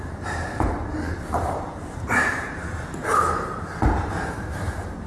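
A man breathing hard under exertion, with forceful exhales and gasps about once a second as he works through sit-ups with a bumper plate, and a sharp thump about four seconds in.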